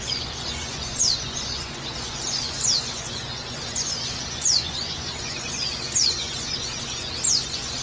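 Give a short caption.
White-eye (pleci) calling.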